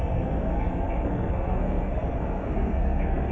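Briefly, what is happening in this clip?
Outdoor station-plaza ambience: a steady rumbling noise, heaviest in the low end, with faint short chirps in pairs now and then.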